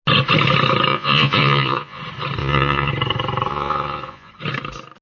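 A big cat roaring: a loud first roar, a longer drawn-out second one, and a short last one that cuts off suddenly.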